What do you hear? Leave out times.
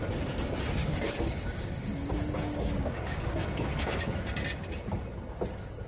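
Passenger coaches' steel wheels rolling past on the rails: a steady rumble with repeated clacks and knocks from the bogies.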